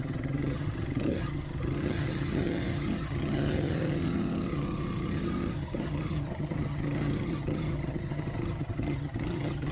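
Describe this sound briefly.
Off-road dirt bike engine running under way, its revs rising and falling.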